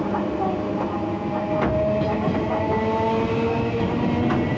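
Enshu Railway Type 30 electric train heard from on board: its nose-suspended (tsurikake) traction motors whine with several held tones over the running rumble, and the wheels click over rail joints a few times.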